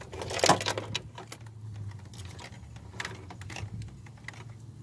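Irregular light clicks and rattles of small hard objects, with a louder clattering rustle about half a second in: someone rummaging for a tool to pull a fuse with.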